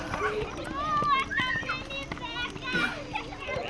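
Children's voices in the background, chattering and calling out over one another, with a few faint clicks and a low steady hum underneath.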